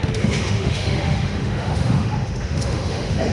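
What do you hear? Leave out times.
Basketball game sounds in a large echoing gym: a ball bouncing on the hardwood and players' feet on the court, with a few short high sneaker squeaks and distant shouting voices.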